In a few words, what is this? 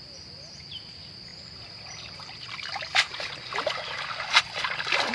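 cast net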